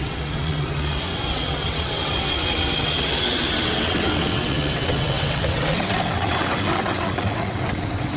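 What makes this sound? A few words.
model jet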